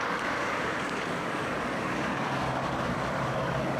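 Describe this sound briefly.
Battery-powered toy train running along its track: a steady mechanical whir that swells slightly a couple of times.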